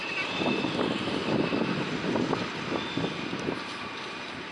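City street traffic noise, with a vehicle passing that swells louder through the middle and fades near the end.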